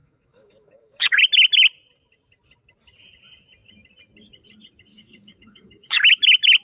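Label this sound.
bulbul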